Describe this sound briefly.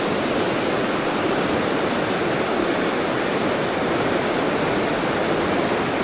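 Steady rushing of a clear mountain river running over rocks and riffles.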